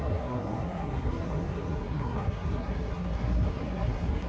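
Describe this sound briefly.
Steady low rumble of a crane at work hoisting a lattice tower-crane mast section, with wind buffeting the microphone and faint voices in the background.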